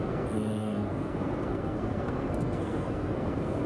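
Steady road and engine noise heard from inside a moving car's cabin, with a brief low hum about half a second in.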